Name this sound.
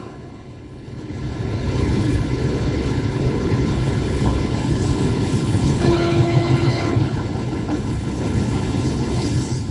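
freight train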